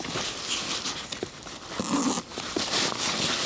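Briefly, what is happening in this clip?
Irregular rustling, scratching and crinkling handling noises with scattered small clicks.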